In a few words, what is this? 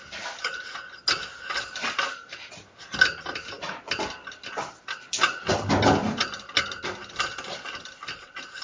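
clatter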